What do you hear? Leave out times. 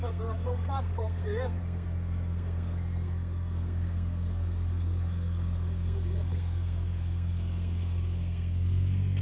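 Narrowboat's diesel engine running with a steady low hum.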